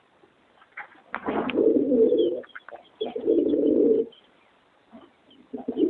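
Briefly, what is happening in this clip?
Domestic pigeons cooing.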